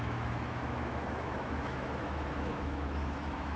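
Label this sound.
electric train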